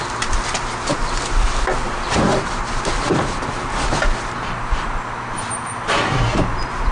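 Camping gear being handled and stacked on shelves: scattered soft knocks, bumps and fabric rustling, with the sharpest knock about three seconds in. Faint bird chirps near the end.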